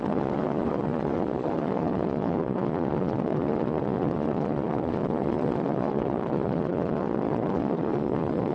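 Steady rushing noise of a Vivalto double-deck commuter train running at speed, heard from its upper deck, with wind on the microphone. The sound drops away for a moment near the end.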